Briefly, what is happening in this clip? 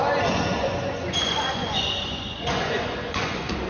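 Badminton rally: a few sharp racket-on-shuttlecock hits.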